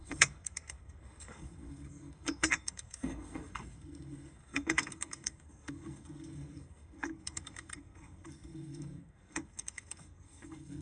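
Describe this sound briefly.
Rust-seized spark plug being forced out of an old engine head with a long cheater bar on a socket: irregular sharp metallic clicks and snaps with short creaks in between as the corroded threads give.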